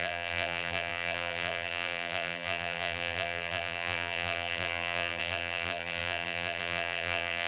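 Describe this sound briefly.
Many cowbells rung by a stadium crowd, a dense, steady clanging with no let-up.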